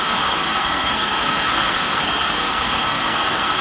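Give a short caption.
Helicopter engine and rotor noise, a steady hiss with a few constant high whining tones that neither rise nor fall.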